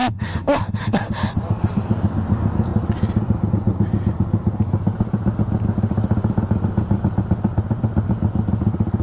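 Yamaha Y15ZR motorcycle, a single-cylinder underbone, idling at a standstill with a steady, even pulsing beat.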